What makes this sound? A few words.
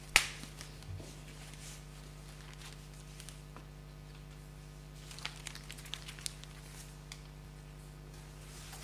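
applause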